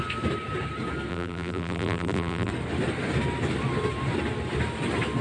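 Fairground ride train's cars rumbling and clattering along their track. Over it, a thin high tune steps between a few notes.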